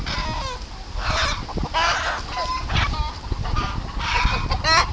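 Chickens squawking and cackling in a rapid series of short, harsh calls: alarm and distress while a goshawk grapples with a hen it has caught. A steady low rumble lies underneath.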